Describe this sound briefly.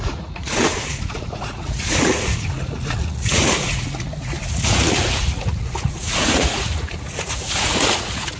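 Muddy water being bailed from a pit with a metal bucket.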